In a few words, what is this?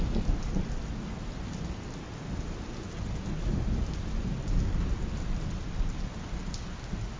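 thunderstorm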